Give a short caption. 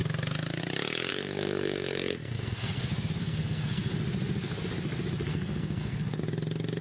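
Engine of a side-by-side UTV heard from on board, running continuously and revving up and down as it drives along a rough dirt trail.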